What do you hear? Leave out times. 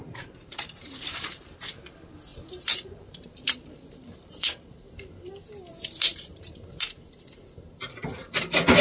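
Intermittent metal clinks, knocks and clatter as a large aluminium water-heating urn and a small metal cup are handled, in scattered single clicks with a few longer bouts of clattering.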